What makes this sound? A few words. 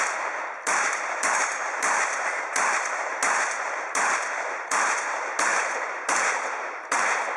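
shotgun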